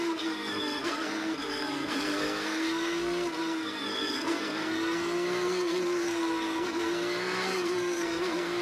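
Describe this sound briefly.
Porsche 911 GT3 Cup race car's flat-six engine heard from inside the cockpit, its revs rising and falling again and again with the throttle and gear changes.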